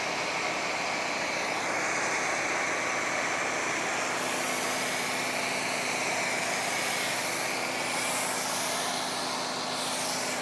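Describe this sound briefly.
Pressure washer running with a steady hiss of spray, first rinsing a car with a water jet.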